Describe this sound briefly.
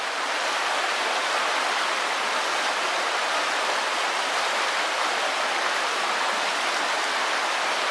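River water spilling over a low concrete dam and rushing over the rocks below: a steady rush of white water.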